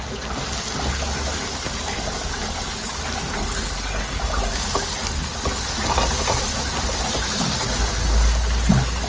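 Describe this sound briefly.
Chicken tikka pieces on metal skewers sizzling over a charcoal barbecue, a steady crackling hiss.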